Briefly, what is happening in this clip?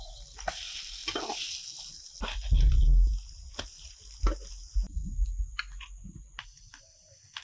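Rice fritters sizzling as they shallow-fry in oil in a metal pan, with frequent clicks and scrapes of a metal spatula against the pan as they are turned.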